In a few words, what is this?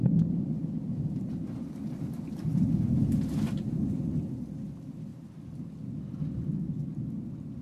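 thunder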